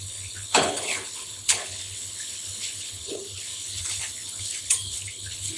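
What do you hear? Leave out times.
Metal spatula and wire-mesh strainer clinking against a wok while deep-fried taro strips are lifted out of the oil to drain. There are a few single clicks.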